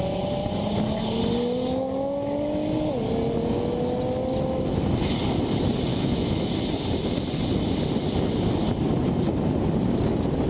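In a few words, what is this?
car engine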